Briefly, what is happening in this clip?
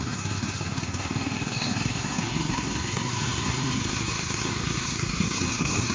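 Engine of the vehicle being ridden, running steadily with a fast, even low throb.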